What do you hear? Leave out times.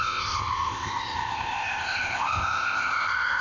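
Sirens on fire engines going to an emergency call, wailing in overlapping rising-and-falling sweeps, over vehicle and road noise.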